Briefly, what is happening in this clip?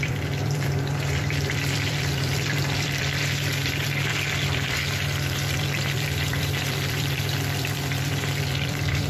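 Pearl spot (karimeen) fish shallow-frying in oil in a pan, sizzling steadily, with a few sharp clicks of the spatula against the pan.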